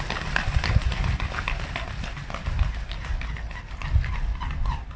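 A flock of swans taking off from a river, their feet slapping the water and their wings beating in a quick, even patter that grows fainter toward the end.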